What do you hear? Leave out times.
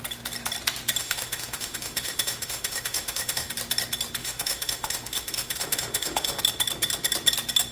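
Wire whisk beating freshly emulsified mayonnaise in a glass bowl: a fast, steady run of clicks as the wires strike the glass.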